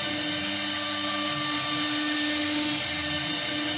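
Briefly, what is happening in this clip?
1325 CNC router carving a relief pattern into an MDF door panel: the spindle runs with a steady whine over the hiss of the bit cutting.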